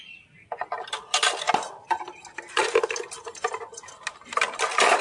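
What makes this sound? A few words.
bird cage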